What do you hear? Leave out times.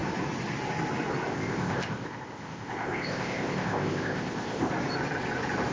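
Automatic welded wire mesh machine running at production speed: a steady, dense mechanical clatter from its welding and mesh-feeding cycle.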